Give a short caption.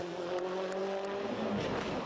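Toyota Celica GT-Four ST185 Group A rally car's turbocharged 2.0-litre four-cylinder (3S-GTE) engine revving hard under full acceleration. The pitch climbs and drops back at each gear change, several times over.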